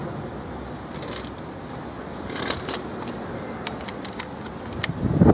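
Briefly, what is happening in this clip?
A few light metallic clicks from the tools being handled.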